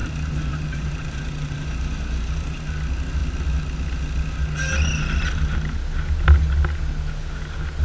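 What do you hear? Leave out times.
Boat's outboard motor running steadily at trolling speed, with a low rumble.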